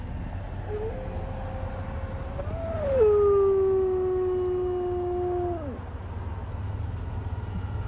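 Wind and road rumble from a moving car, with a dog howling once over it: a long call that rises, drops to a lower held note and tails off downward about six seconds in.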